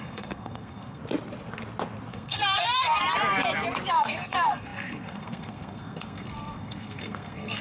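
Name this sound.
softball bat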